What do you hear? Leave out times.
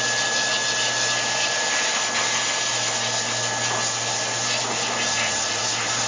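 Dog grooming dryer running steadily: a continuous rush of blown air with a constant high whine.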